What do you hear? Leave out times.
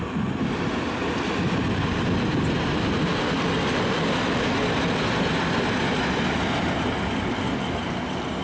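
ET22 electric locomotive running light past the platform, its wheels running over the rails.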